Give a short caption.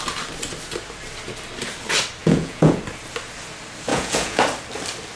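Hands opening a trading-card box and handling its metal tin: cardboard rustling and scraping, with irregular clinks and knocks of the tin and its lid.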